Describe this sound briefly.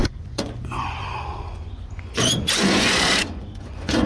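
Sheet-metal control panel of an outdoor air-conditioner condenser being unscrewed and lifted off.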